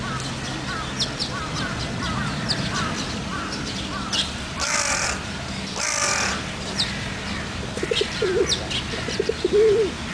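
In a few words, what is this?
crow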